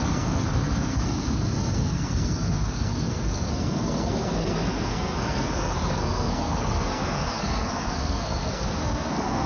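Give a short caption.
Street traffic on the road beside the sidewalk, a steady hum of passing cars that swells and fades several times as vehicles go by.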